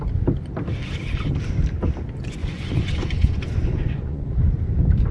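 Water lapping against a plastic kayak hull under a steady low wind rumble on the action-camera microphone, with scattered small clicks and knocks.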